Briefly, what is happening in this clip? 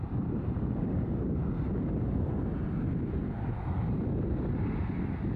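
Twin IAE V2500 turbofan engines of a departing Airbus A320 at climb power, heard from behind as a steady low rumble, mixed with wind buffeting the microphone.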